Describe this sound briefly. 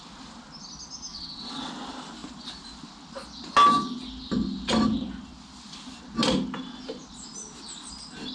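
Scattered metal knocks and clanks, about seven in all, as a brake drum is worked onto the brake shoes and hub of a 1955 Fordson Major tractor, with the shoe adjuster at its minimum.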